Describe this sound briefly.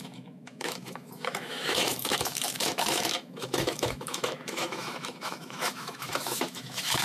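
Paper crinkling and rustling as a folded paper swatch card is handled and pulled free, with small clicks in between.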